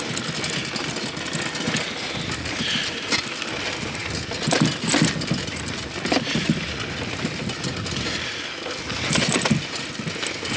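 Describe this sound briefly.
Bicycle riding over a rough dirt road: steady tyre and rattle noise, with a few louder knocks over bumps.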